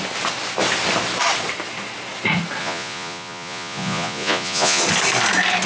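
Handling noise as a player sits down with an electric guitar plugged into an amp: scattered knocks and clicks, the sharpest about one and a half seconds in, and rustling near the end. A low steady hum from the powered-up guitar amp runs underneath.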